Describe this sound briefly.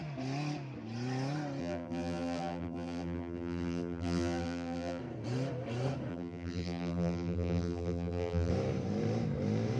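Off-road tube-frame buggy's engine revving up and down under load as it climbs a rocky track, with clattering knocks from rocks and the frame.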